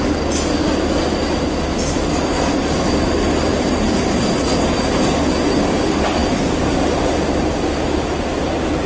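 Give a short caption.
Vande Bharat Express electric trainset rolling along a station platform.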